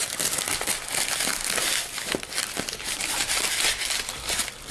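Plastic postal mailer bag being cut open with a pocket knife and crumpled in the hand, giving continuous crinkling and crackling with a louder crackle near the end.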